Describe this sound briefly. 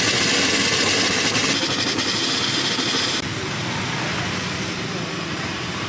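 A motor engine runs as street noise.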